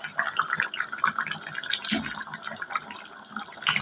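Spiced curry gravy boiling in a metal kadai: faint, irregular bubbling and popping, with a couple of sharper pops about two seconds in and near the end.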